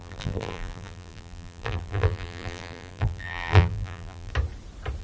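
Scattered knocks and clicks of tools being handled against the washer's panels, then a brief whir of a Milwaukee cordless drill-driver about three and a half seconds in, working on a panel screw.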